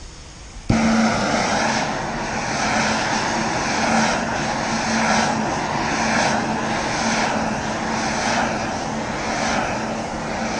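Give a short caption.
Propane shrink-wrap heat gun with a six-foot extension wand.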